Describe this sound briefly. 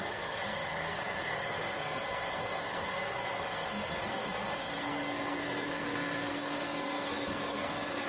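ShopBot Desktop CNC router running a carving pass in a painted wooden board, with a steady whine from the spindle and the rushing of the dust-collection vacuum drawing through its hose.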